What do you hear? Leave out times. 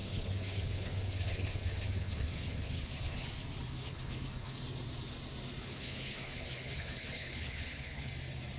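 Freight train passing close by: diesel locomotives running with a steady low drone under a loud, high rushing noise of the rolling train.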